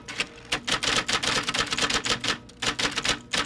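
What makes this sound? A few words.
typewriter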